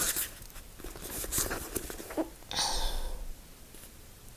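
Paperback book pages being leafed through by hand, with one louder paper rustle about three seconds in.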